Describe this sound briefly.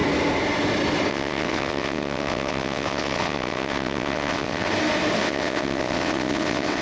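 MTR East Rail Line electric train running past along the platform: a steady rumble of wheels on rail and running gear, with a faint whine from the motors in it.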